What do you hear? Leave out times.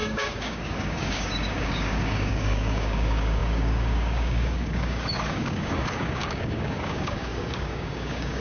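Heavy diesel cargo trucks driving past one after another, their engines running and pulling up through the revs, with tyre and road noise.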